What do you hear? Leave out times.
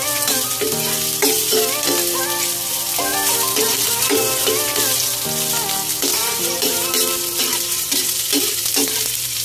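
A metal ladle clinks and scrapes around a stainless steel frying pan while garlic, onion and ginger sauté in oil with a light sizzle.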